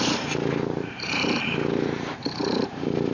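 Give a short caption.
Domestic tabby cat purring steadily while being stroked on the head, the purr pulsing in and out with its breaths.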